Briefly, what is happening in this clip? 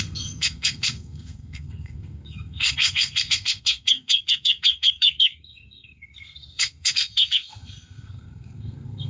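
Grey-cheeked bulbul (cucak jenggot) calling in rapid chattering trills of sharp, evenly repeated notes.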